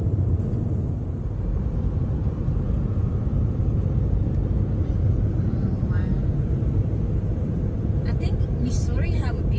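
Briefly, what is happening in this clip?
Car cabin noise at highway speed: a steady low rumble of tyres and engine heard from inside the car.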